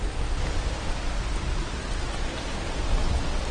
The first spring Dejvice storm
The spring storm in Dejvice, recorded in the Cafe Kabinet.
Kabinet is beautiful cafe in quit place in the heart of Dejvice. It is even calmer thanks to construction works in the street. So cars can drive through from one side. During the conversation about events in Institut of Intermedia in ČVUT, which is pretty close from there, the storm came very quickly with strong rain.
26 May 2011, ~09:00